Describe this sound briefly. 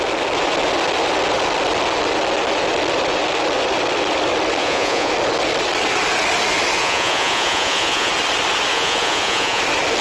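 Light helicopter's engine and rotors droning loud and steady, heard from inside the cabin through a phone microphone, with a higher whine that shifts in pitch now and then.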